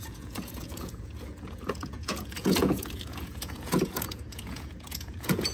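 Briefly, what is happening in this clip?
Scattered metal clanks, knocks and jingling rattles as an engine and transmission are being lifted and shifted out of a truck's engine bay.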